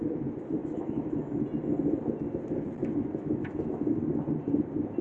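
Steady low rumble of tyres and engine heard inside a car's cabin while driving on a rough, cracked and patched road surface.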